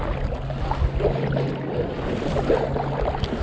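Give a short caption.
A paddle dipping and splashing in lake water in repeated, uneven strokes as a small boat is paddled along, with water dripping and sloshing.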